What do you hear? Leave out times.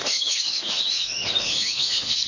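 A flock of lovebirds chattering and squawking continuously in a dense, high-pitched chorus, with wing flutters and occasional short knocks.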